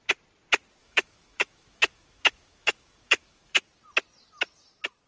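A regular series of sharp clicks, a little over two a second, growing fainter near the end.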